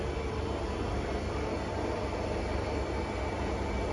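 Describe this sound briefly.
Refrigeration condensing unit of a stainless bulk milk cooling tank running: a steady mechanical hum with a faint constant high tone, unchanging throughout.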